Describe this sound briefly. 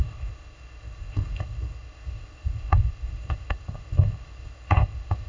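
Small waves slapping and knocking irregularly against a small aluminium boat's hull, over a steady low rumble.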